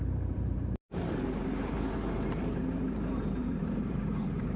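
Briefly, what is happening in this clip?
Car engine running at low speed, a steady low rumble heard from inside the cabin.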